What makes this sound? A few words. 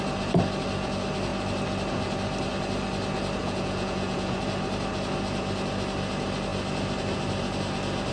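capacitor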